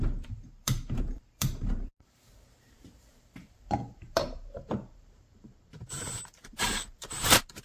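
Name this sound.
ratchet wrench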